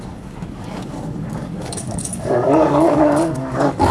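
Rottweiler vocalizing in rough play: after a quieter stretch, a drawn-out wavering growl-whine starts about halfway through, with a short second one near the end.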